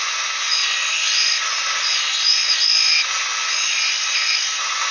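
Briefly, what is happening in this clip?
Belt grinder grinding the bevels of a hardened steel cleaver blade: a steady abrasive hiss that swells and eases a little as the blade is worked against the belt.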